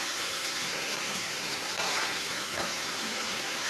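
Grated raw-potato patties sizzling steadily as they shallow-fry in hot oil in a nonstick pan, with a few light clicks.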